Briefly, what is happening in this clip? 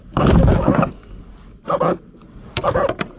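Irregular knocks, clicks and rattles of handling on a plastic kayak deck, as fishing pliers are picked up and a caught fish is gripped for unhooking.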